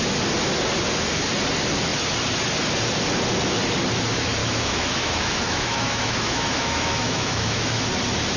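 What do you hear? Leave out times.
Loud, steady industrial machinery noise in a steel fabrication shop.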